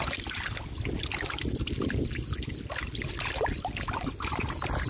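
Hands sloshing and groping through shallow muddy water, with irregular small splashes, as someone feels along the bottom for fish.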